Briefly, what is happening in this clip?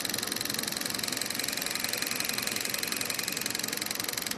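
Milling machine with a facing boring head taking a facing cut across a bronze bush: a loud, even cutting noise with a fine, rapid chatter.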